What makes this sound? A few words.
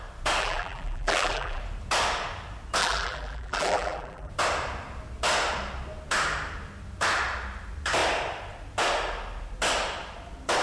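beats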